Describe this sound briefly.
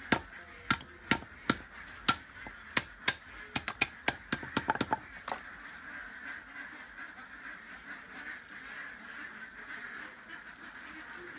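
Cleaver chopping lemongrass stalks on a wooden chopping board: a few separate cuts.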